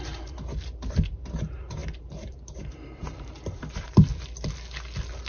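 Spatula stirring thick, mayonnaise-and-sour-cream-coated cauliflower rice in a stainless steel mixing bowl: irregular soft scraping strokes as it is mixed until well combined, with one sharper knock about four seconds in.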